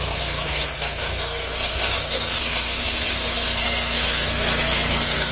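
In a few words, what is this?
sawmill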